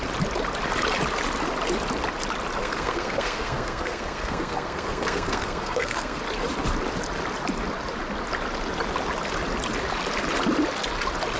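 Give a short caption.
Choppy lake water lapping and splashing at the shoreline, with occasional low rumbles of wind on the microphone.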